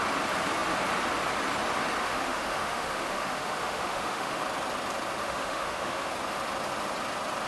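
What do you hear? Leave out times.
Steady street noise with an idling car engine, an even hum that holds level with no sudden events.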